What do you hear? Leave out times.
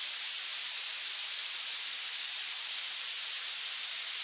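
Violet (purple) noise: a steady hiss weighted heavily toward the highest pitches, with almost no low end.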